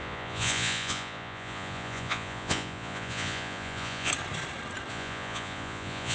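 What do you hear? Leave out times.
Irregular metallic clinks, taps and scrapes of a steel drift worked inside the bore of a Kubota L2201 front-axle hub housing.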